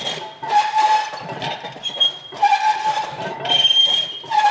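Reverse hyperextension machine squealing as its weighted pendulum swings through each rep: drawn-out metal squeaks, one about every second, alternating between a lower and a higher pitch.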